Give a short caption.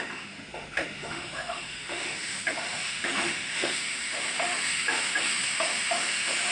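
Wooden spatula scraping and knocking in an aluminium kadai as chopped ivy gourd fries in oil with a steady sizzle.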